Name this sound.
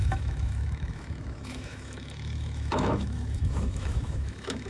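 tractor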